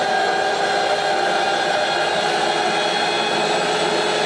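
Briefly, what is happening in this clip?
Electric drill running steadily, spinning a cue shaft in a homemade lathe while a carpet-knife blade trims the newly glued leather tip.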